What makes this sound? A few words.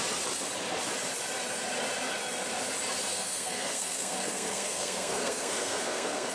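freight train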